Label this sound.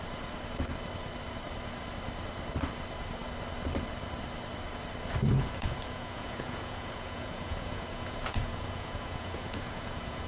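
computer mouse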